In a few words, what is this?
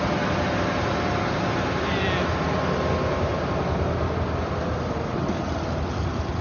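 train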